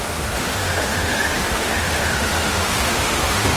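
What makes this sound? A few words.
rushing water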